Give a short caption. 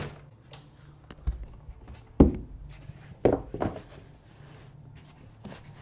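Packing materials being handled.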